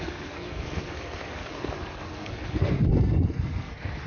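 Steady hiss of light rain with wind buffeting the microphone, and a brief louder low rumble about three seconds in.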